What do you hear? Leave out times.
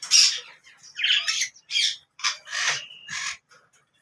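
A pair of caged Alexandrine parakeets squawking: many short, harsh calls in quick succession, running into long stretches of nearly continuous calling.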